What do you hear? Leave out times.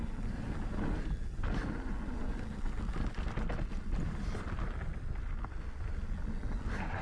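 Mountain bike rolling fast down a dirt trail: steady tyre and ride noise with the bike rattling and knocking over bumps.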